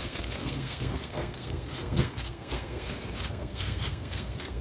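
Dry shredded-paper bedding rustling and crinkling as a gloved hand spreads it over a worm bin, in a rapid run of short rustles.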